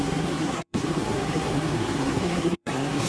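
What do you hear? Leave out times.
CNC wood-turning lathe running without cutting, a loud steady machine hum.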